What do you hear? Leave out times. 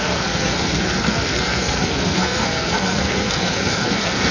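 Shallow water running over rocks in a narrow stone-lined channel.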